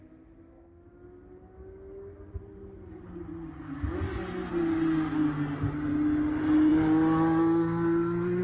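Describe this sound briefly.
Two cars driving past at speed, one after the other. Their engine notes rise and step in pitch at gear changes.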